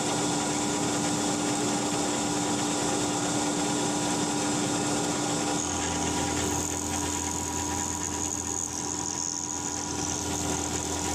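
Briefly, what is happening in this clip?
CNC milling machine's end mill cutting aluminum under flood coolant: a steady machining noise with a constant whine and hiss.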